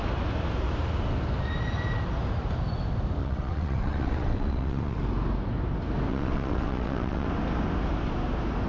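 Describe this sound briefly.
Steady street traffic noise: a continuous rumble of passing vehicles.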